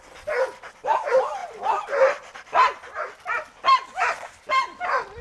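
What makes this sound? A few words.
dog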